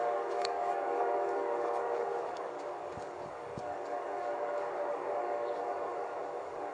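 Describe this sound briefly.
Amtrak B32-8WH locomotive's air horn sounding a long, steady chord.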